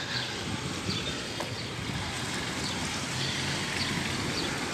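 Street traffic noise from passing cars and motorcycles, with wind on the microphone and faint high chirps now and then.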